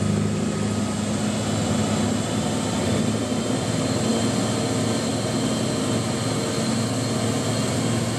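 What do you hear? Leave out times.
Heavy diesel truck engines working hard up a steep hairpin climb, a steady low drone throughout.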